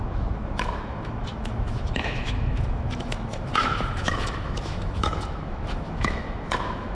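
A pickleball rally: about seven sharp, hollow pops from paddles striking the plastic ball and the ball bouncing on the court, irregularly spaced. Low wind rumble on the microphone runs underneath.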